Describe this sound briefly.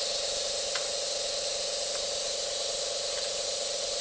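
Airbrush spraying.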